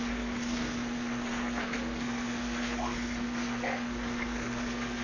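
A steady, loud hum at one constant pitch that does not change at all, with a faint even hiss beneath it.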